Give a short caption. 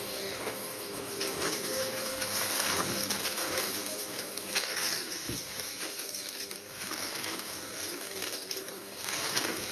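Upright vacuum cleaner running on carpet and picking up scattered debris: a steady motor hum with frequent clicks and crackles as bits rattle up through it.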